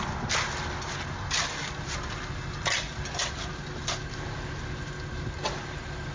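Concrete mixer truck running steadily, with about six sharp knocks and scrapes from shovels and tools working the wet concrete, the two loudest a little before the middle.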